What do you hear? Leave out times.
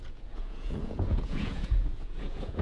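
Campervan curtains and interior fittings being handled: irregular rubbing and sliding with scattered clicks and a few dull knocks.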